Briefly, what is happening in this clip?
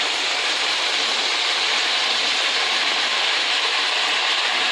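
Grated paneer, carrot and onion-tomato masala sizzling steadily in a non-stick pan on the stove as boiled macaroni is tipped in.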